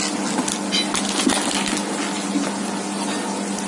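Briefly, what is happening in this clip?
A cat wrestling a fluffy fur toy mouse on fabric upholstery: irregular scratching and rustling of claws and fur against the cloth, in flurries.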